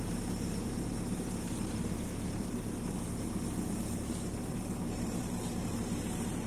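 Tractor engine running steadily under load, driving a hydraulic inter-row disc mower as its spinning head cuts grass between fruit trees.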